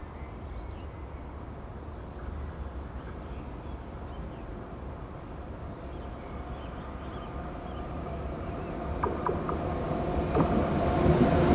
koeln, mediapark, trackbed - train passing
nice abandoned area along the tracks. lots of rabbits. intercity express passing slowly. warm spring evening.
Köln, Deutschland, 17 June